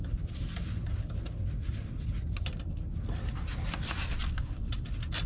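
Metal hand tools rubbing and scraping against the starter motor of a Ford 7.3 IDI diesel as it is worked loose for removal, with a few sharp clicks of metal on metal partway through.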